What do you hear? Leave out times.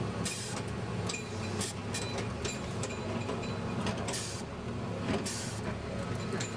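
Freightliner Condor garbage truck's diesel engine running steadily, heard from inside the cab, with repeated short hisses throughout.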